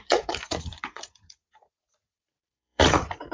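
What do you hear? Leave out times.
A cured resin tray being pulled free of its flexible silicone mold. There are two bursts of crackling, clicking and knocking as the resin pops away from the silicone and the mold is handled.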